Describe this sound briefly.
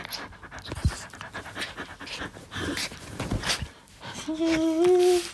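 Small curly-coated dog panting and snuffling while being petted and played with, amid rustling of fur, hands and bedding and a few light knocks against the phone.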